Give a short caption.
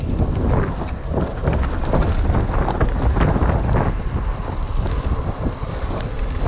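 Mountain bike riding over a dirt trail, rattling and knocking over bumps, with heavy wind buffeting the microphone throughout.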